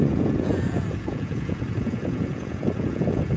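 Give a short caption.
A car driving slowly along a rough village road, with engine and tyre noise heard from inside the cabin.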